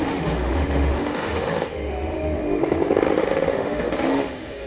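Small motorcycles passing close by on a street, their engines rising in pitch and then dropping. They are loudest a little after halfway through and fade near the end.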